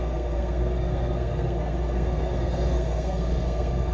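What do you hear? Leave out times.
Double-stack intermodal container cars of a freight train rolling steadily past, a continuous low rumble of wheels on rail.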